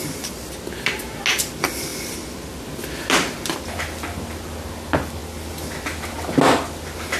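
Glued plywood blocks and a steel square-tube weight being set down on a bench top: about six separate sharp knocks, the loudest one near the end.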